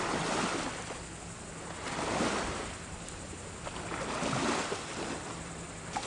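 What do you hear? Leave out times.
Small waves washing in at the water's edge.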